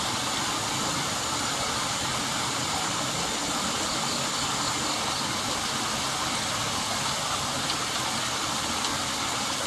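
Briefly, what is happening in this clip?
Steady rushing background noise.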